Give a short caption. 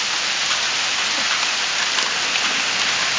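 Steady rain falling, with a Jack Russell terrier barking in short bursts.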